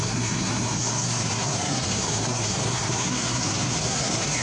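An engine running steadily at idle nearby, a low, even hum.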